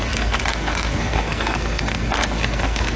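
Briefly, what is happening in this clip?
Plastic food packaging crinkling and rustling, with scattered light clicks and knocks, as items are handled inside a portable electric cooler, over a low steady rumble.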